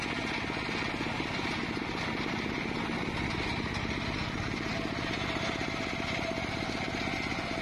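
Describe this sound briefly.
Homemade belt-driven circular sawmill running and ripping a log lengthwise: the blade cutting steadily through the wood over the drive's mechanical running.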